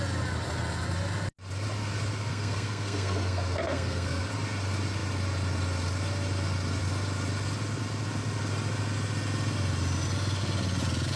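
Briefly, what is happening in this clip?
Heavy engine of an excavator-mounted sheet-piling rig running with a steady low drone.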